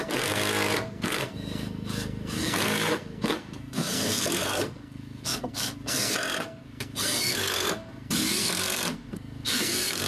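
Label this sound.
cordless drill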